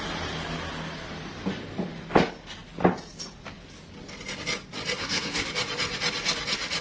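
Two sharp knocks, then a handsaw cutting into wood from about four seconds in, with quick, even back-and-forth rasping strokes.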